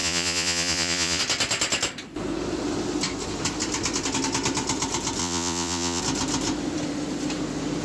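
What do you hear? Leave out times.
Hydraulic breaker on a JCB 3DX backhoe loader hammering concrete in a rapid, even stream of blows, stopping briefly a few times, with the backhoe's diesel engine running steadily underneath.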